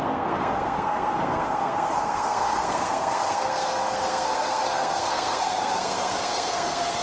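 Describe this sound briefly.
Kawasaki-Nippon Sharyo C751B electric multiple unit running, heard from inside the car: steady wheel-on-rail running noise with a whine from its Fuji Electric IGBT-VVVF traction equipment that sinks slightly in pitch.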